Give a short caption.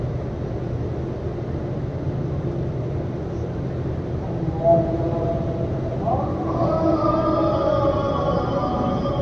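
Steady rumbling ambience of a large outdoor prayer crowd during a silent stretch of the prayer.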